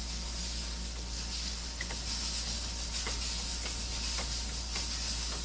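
Steady low rumble and hiss of background noise, with a few faint light clicks as orange juice concentrate is spooned from a carton into a plastic jug.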